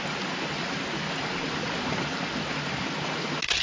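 Steady rushing noise, with a short, much louder crackle near the end.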